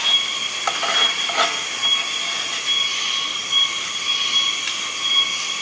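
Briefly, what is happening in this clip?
A spatula scraping and spreading white paste along the edge of a wooden board, in a few faint short strokes, over a steady high-pitched whine.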